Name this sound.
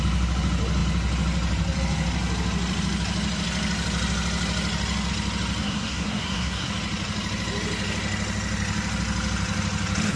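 motorcycle engine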